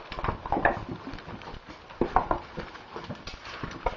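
Irregular clinks, knocks and scrapes of a caver's metal gear and of rock as the caver moves through a tight cave passage.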